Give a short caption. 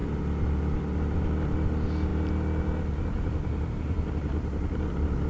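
Motorcycle engine running steadily while riding along a street, heard from the rider's own bike.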